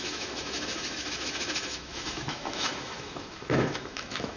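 Spice shaker jar of dried parsley flakes being shaken, a faint light rattle, then one sharp knock near the end.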